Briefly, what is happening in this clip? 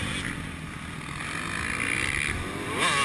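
Motocross bike engine heard from on board, revving hard with its pitch climbing and dropping over and over as the rider accelerates, shifts and backs off through the turns.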